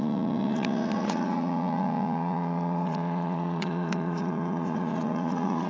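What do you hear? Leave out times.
Electric guitar left on its stand, sustaining a steady, loud, many-toned drone through a Vox amplifier with no hands on the strings. A few short clicks sound over it.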